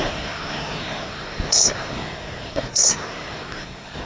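Two short, sharp clicks a little over a second apart, as of a computer mouse being clicked, against near silence.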